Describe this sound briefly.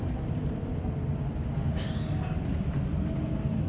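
Mercedes-Benz Citaro O530 city bus heard from inside the passenger cabin while under way.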